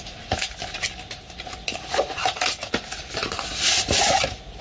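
Hands opening and handling a cardboard retail box and its paper insert: a string of light clicks and taps, with a longer rustling swish about four seconds in.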